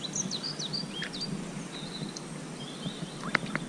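Small songbirds chirping, short high whistled notes through the first two seconds and again about three seconds in, over a faint steady outdoor hiss. A single sharp click sounds about three and a half seconds in.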